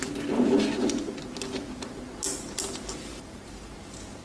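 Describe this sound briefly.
Small metal model parts being handled and fitted together.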